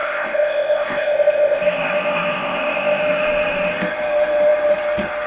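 Milling machine spindle running a small tapping-size drill into a metal casting for a 6BA thread: a steady motor whine, with a higher hiss of the drill cutting from about one and a half to three and a half seconds in.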